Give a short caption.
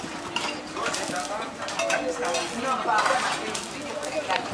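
Metal spoons, plates and cups clinking and a serving spoon scraping in a metal pot as rice and beans are dished out, over the chatter of many children.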